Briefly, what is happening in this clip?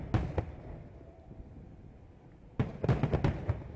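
Aerial firework shells bursting: sharp bangs with a low rumble trailing after each.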